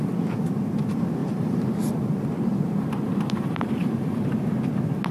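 Steady low rumble of an airliner cabin on the ground just after landing, with two sharp clicks, one past halfway and one near the end.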